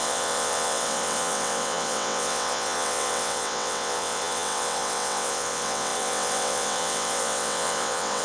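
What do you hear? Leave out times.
Desktop CNC engraving machine running: its small DC spindle motor whirs steadily at high speed. Now and then the axis stepper motors add a whine that rises and falls in pitch as the gantry speeds up and slows down.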